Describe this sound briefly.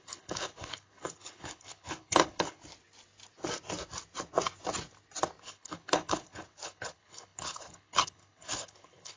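Silicone spatula stirring and scraping chopped chicken around a nonstick frying pan: soft, irregular scrapes and taps.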